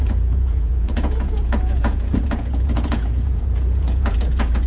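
Sportfishing boat's engine running with a steady low hum, with scattered sharp knocks and clicks from the crew working on deck.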